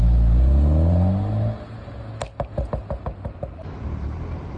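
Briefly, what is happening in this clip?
Modified sports cars' engines revving as they pull slowly past.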